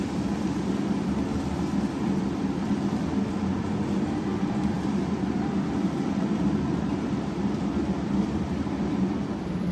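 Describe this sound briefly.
A steady low mechanical hum runs throughout.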